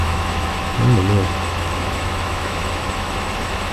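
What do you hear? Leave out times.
Steady low room hum.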